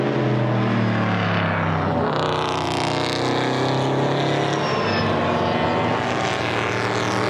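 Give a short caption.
BMW M3 race cars' V8 engines at racing speed, several at once, their pitch climbing through the gears and dropping on downshifts.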